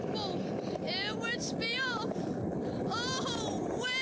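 A high voice singing a run of short rising-and-falling notes, over a heavy rumble of wind on the phone's microphone.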